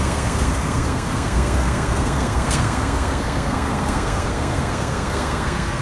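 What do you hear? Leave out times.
Steady noise of congested city street traffic: a continuous low rumble of engines and tyres.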